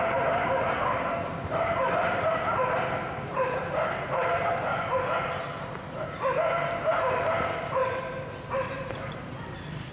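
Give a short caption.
Macaque giving a long run of high cries one after another, their pitch bending up and down.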